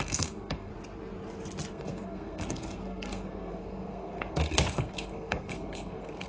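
Light, irregular clicking and rattling of a kitten's claws and a small plastic ball knocking against a plastic basket as the kitten plays, with louder flurries just under half a second in and about four and a half seconds in.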